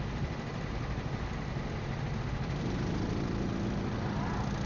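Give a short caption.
Go-kart's small engine running hard on track, heard close up, its note rising and falling a few times as it accelerates out of and eases into the corners.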